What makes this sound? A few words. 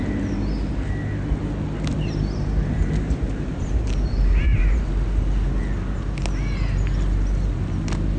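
wind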